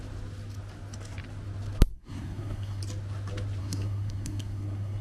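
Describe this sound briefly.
Light clicks and taps of a cycling bag and its clips being handled, over a steady low hum that the speaker puts down to a noisy computer.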